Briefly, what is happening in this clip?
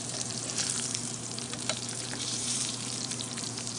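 A5 Japanese wagyu striploin searing in a skillet of rendered beef fat.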